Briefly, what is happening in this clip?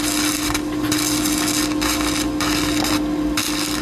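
Stick-welding arc on a rotary tiller's blade rotor, crackling and sputtering with short breaks, over a steady hum from the welding machine.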